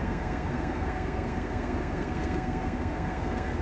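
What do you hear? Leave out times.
Hastings diesel-electric multiple unit running along the line, a steady rumble of engine and wheels with a constant whine.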